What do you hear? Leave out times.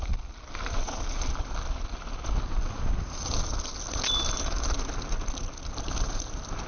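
Mountain bike tyres crunching over loose gravel and scree on a fast descent, with wind buffeting the microphone.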